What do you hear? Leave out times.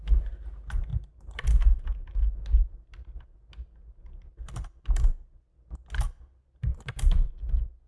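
Computer keyboard keys tapped in irregular bursts with short pauses between, with dull thuds on the desk under some of the strokes.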